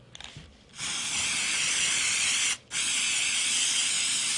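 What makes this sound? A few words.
spray paint can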